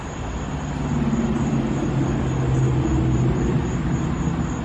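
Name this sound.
engine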